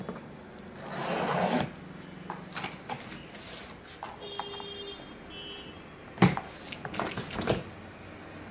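Box cutter slicing along the packing tape of a cardboard carton, a scraping swell about a second in, followed by small rustles and clicks. Cardboard flaps are then pulled open with a few sharp knocks and flaps slapping about two-thirds of the way through.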